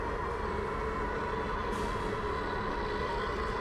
Ormeau Park
Laying down by the tree
United Kingdom, European Union